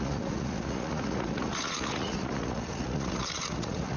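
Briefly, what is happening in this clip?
Wind rumble on the microphone and road noise from a bicycle riding along an asphalt road.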